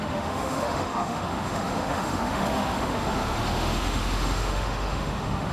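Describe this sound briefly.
Steady road traffic noise.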